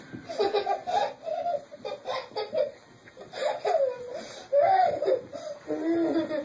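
A young child laughing in repeated high-pitched bursts.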